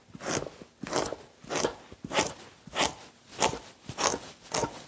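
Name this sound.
hide scraping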